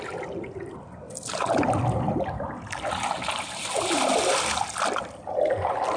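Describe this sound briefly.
Stand-up paddleboard paddle stroking through lake water.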